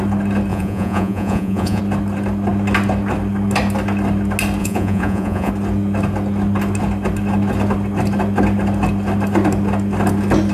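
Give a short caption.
Midea front-loading washing machine tumbling a wet load of clothes in the wash cycle: a steady motor hum with frequent small knocks and splashes as the clothes drop and slosh in the drum.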